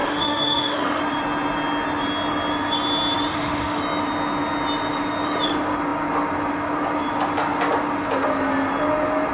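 Hydraulic system of a LESU RC Hidromek HMK 490 excavator running: a steady hum with a whine that shifts in pitch as the boom and grapple move, stopping about six seconds in. A few sharp clicks follow as the scrap grapple opens and lets a rock go into the truck bed.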